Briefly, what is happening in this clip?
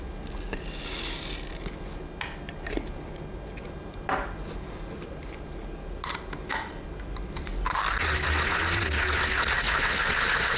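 A few sharp clicks and taps as the hand grinder is loaded and handled.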